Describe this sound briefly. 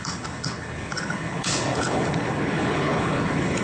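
Precision screwdriver tip prying and scraping inside a plastic Bluetooth speaker housing.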